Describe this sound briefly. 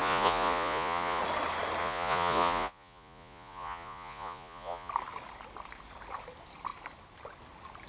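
Shallow river water running over stones, a steady rush.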